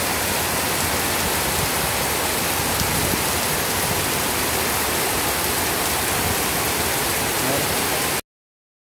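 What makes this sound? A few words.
rain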